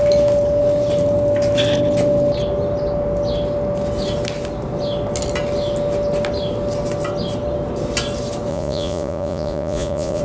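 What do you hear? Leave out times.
Small birds chirping over and over in the background, with a steady hum throughout and a few sharp metal clinks of hand tools against the turbo and exhaust parts.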